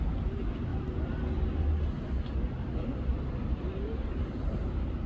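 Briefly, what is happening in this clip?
Steady, loud low rumble of outdoor background noise, with nothing distinct standing out above it.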